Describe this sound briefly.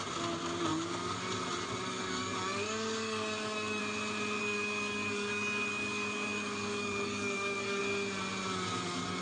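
Countertop electric blender switching on and running steadily, blending melon chunks with milk into a smoothie.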